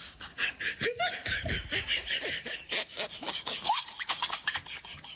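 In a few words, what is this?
vocalization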